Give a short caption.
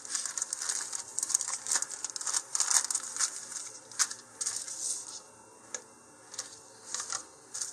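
Thin plastic sheeting crinkling and crackling as a printed plastic model-rocket parachute is unfolded and smoothed flat by hand.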